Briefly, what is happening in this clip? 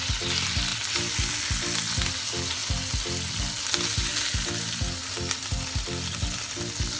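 Burger patties frying in a pan with a little added water, a steady sizzle and crackle as the water steams off so the patties cook through.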